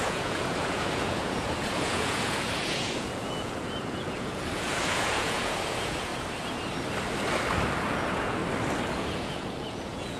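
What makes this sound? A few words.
ocean waves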